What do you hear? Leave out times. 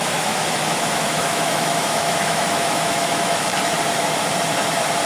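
Steady rushing noise of a fan or blower running without change, with a faint constant hum.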